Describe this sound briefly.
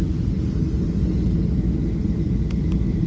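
Steady low roar inside the cabin of a Boeing 737-500 on final approach, its CFM56-3 engines and the airflow over the wing heard from a window seat, with a faint steady high whine over it.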